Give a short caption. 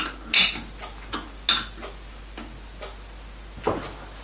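Small steel parts clinking and scraping: washers and nuts being fitted onto the bolts of a steel fixture in a lathe chuck and tightened with a spanner.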